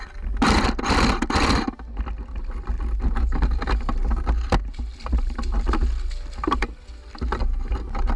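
Footsteps splashing and sloshing through a shallow stream, loudest in a run of three heavy splashes about half a second in, over a steady low rumble from wind and handling on a body-worn camera.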